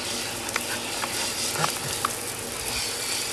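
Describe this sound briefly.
Garden hose spraying water, hissing and pattering onto gravel.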